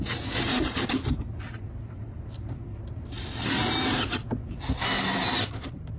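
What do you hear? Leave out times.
Cordless drill driving screws through pocket holes into wood.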